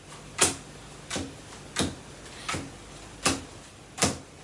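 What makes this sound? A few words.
playing cards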